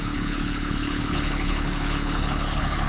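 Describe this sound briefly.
Battery chainsaw cutting cherry wood in two long runs.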